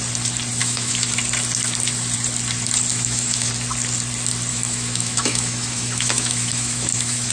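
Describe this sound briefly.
Pork belly and garlic cloves sizzling in fat on a raclette grill plate: a faint steady sizzle with scattered small pops and crackles, over a low steady hum.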